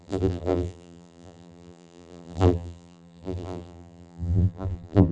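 Handling noise: a series of knocks and bumps with rubbing between them, close to the microphone, as the phone is set down and shifted.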